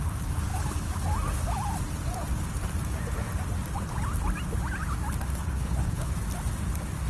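Rabbits grazing close up, nibbling and tearing at grass, with scattered faint short rising squeaks.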